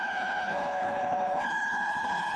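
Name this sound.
steam train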